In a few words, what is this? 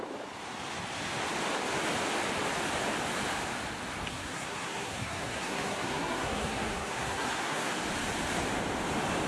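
ocean surf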